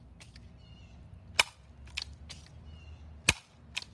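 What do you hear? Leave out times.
Crosman Legacy 1000 multi-pump air rifle being pumped.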